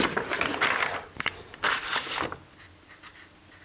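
Light rustling, scraping and small clicks of hands handling a marker and parts on a wooden workbench, busy for about two and a half seconds, then dying away.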